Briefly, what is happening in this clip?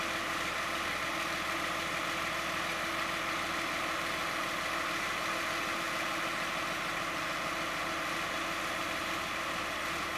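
Backhoe loader's diesel engine idling steadily.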